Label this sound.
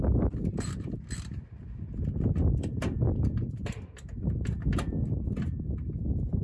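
ratchet wrench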